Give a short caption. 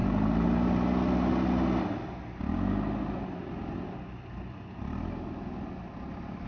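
JCB backhoe loader's diesel engine working hard.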